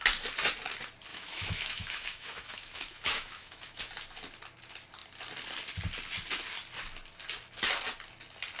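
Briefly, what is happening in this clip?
Foil trading-card pack wrappers crinkling and rustling in the hands as packs are torn open and the cards slid out, in an uneven run of sharp crackles throughout.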